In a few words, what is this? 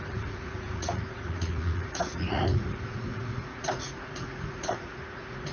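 stylus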